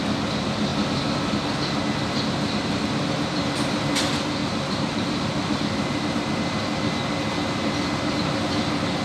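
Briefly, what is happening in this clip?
Interior running noise of a PAZ 320414-14 bus on the move, with a high whine over the drivetrain.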